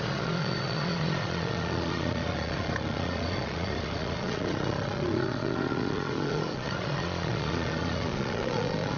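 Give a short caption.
Suzuki GSX250R's parallel-twin engine running while the bike is ridden, its pitch rising and falling repeatedly as the rider accelerates and eases off.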